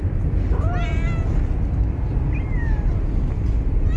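Domestic cats meowing: three meows, a rising one about a second in, a fainter falling one in the middle, and another starting near the end, over a steady low background rumble.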